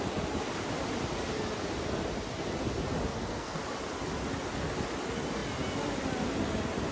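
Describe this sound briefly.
Ocean surf breaking and washing in, with wind rumbling on the microphone.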